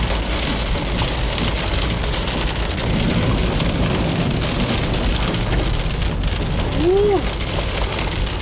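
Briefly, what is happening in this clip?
Heavy rain falling on a car's roof and windshield, heard from inside the cabin as a steady, dense hiss over the low rumble of the car driving on a flooded road.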